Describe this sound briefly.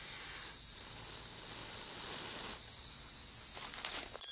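Flint and steel being struck: a few sharp, widely spaced clicks.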